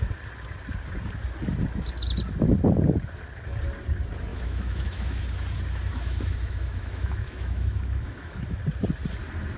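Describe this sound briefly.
A vehicle making a rough river crossing: a steady low rumble with irregular knocks and bumps, and wind on the microphone.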